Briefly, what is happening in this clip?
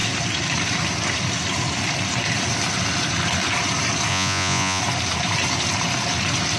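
Salmon steaks sizzling steadily in hot oil in a wok, with a few sharp ticks.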